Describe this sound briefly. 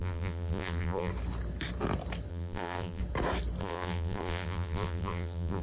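Wooden chopsticks clicking and scraping irregularly against a plastic takeout bowl while the last grains of rice are picked out, with eating sounds mixed in.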